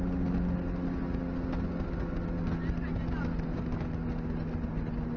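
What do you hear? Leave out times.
Turbocharged Honda B16 four-cylinder at full throttle under boost, heard from inside the cabin.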